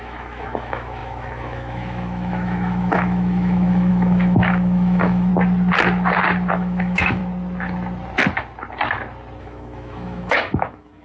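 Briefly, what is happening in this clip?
Sharp knocks and cracks at irregular intervals over noise that swells and fades in waves, with a steady low hum that drops out a few times.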